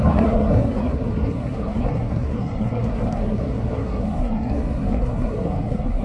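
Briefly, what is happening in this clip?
Steady drone of a Zenith CH 701 STOL's ZD C100 engine, a Rotax 912ULS clone, and its propeller, heard through the cockpit intercom during the approach and landing.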